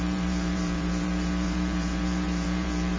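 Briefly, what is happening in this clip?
Steady electrical hum with an even hiss over it and no other sound.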